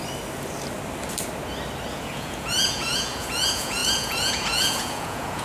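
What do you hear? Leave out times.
Bird calls.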